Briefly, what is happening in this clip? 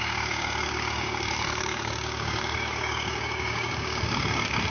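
Mahindra tractor's diesel engine running steadily as it pulls a tillage implement across the field, heard from a distance.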